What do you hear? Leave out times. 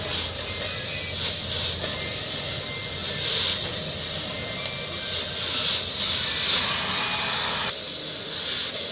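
Oxy-fuel gas cutting torch running steadily as it cuts through a steel gear, a continuous hissing roar of the flame and cutting jet.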